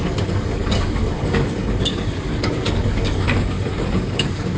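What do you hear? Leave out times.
A motor-driven steel bolt-forming machine running: a steady low hum from the electric motor and V-belt drive, with scattered sharp metallic clicks and clanks from the machine's moving parts.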